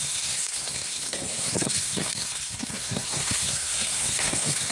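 Whole spices and green chillies sizzling in hot oil in a large aluminium pot, with a steady hiss. A long wooden paddle stirs and scrapes against the pot in irregular knocks, heaviest about two seconds in.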